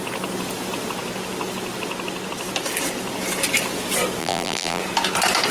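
Small irregular clicks and taps of hands handling a soldering iron, a solder spool and the plastic instrument-cluster housing, starting about three seconds in and growing busier near the end, over a low steady hum.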